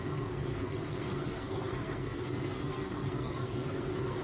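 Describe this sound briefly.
Beko front-loading washing machine filling: a steady rush of water running into the machine over a low steady hum.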